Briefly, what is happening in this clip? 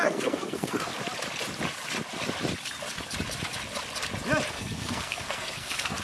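A pair of cattle and a wooden plough sloshing and splashing through a flooded, muddy rice paddy as it is ploughed.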